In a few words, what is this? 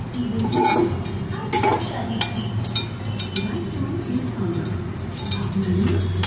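kitchen utensils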